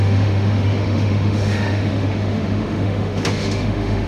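Steady low hum of a shop's refrigerated display cabinet running, with a light click about three and a half seconds in.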